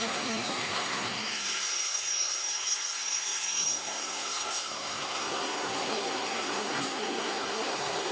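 Grinder running against the sheet-steel underside of a tractor canopy, grinding off old paint and rust: a steady, loud grinding noise with a high whine that shifts slightly in pitch as the tool is pressed on and eased off.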